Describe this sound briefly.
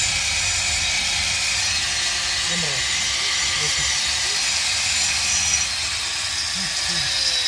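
Electric angle grinder cutting metal.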